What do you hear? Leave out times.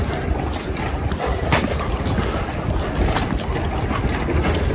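Footsteps on stone paving, irregular clicks over a steady outdoor background noise.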